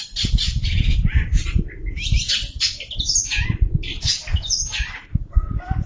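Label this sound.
shrike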